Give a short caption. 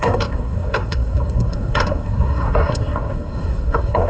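Sailboat deck hardware clicking and clanking: irregular sharp clicks and knocks, some with a brief metallic ring, over low wind rumble on the microphone.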